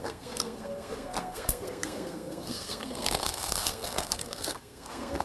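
Close-up mukbang eating sounds: a few sharp clicks of chopsticks against dishes, then a lettuce wrap of boiled pork and skate pushed into the mouth and chewed with wet, crisp crunching about three seconds in.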